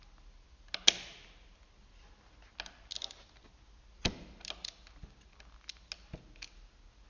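Metal hand tools and small fittings clinking and knocking while a spanner is worked on a motorcycle's handlebar mounting bolts. The loudest is a sharp metallic clink about half a second in that rings briefly, followed by scattered lighter taps and clicks.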